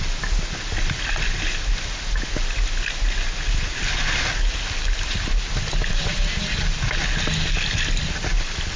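Hooked steelhead splashing and thrashing at the creek's surface, with two short bursts of splashing about halfway through and near the end, over a constant low rumble.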